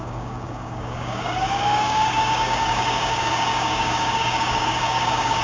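MSI GTX 670 Power Edition's twin Twin Frozr cooling fans running under fan-speed control. About a second in they spin up to a higher speed: a rising whine that levels off over a louder rush of air, and it starts to drop again right at the end.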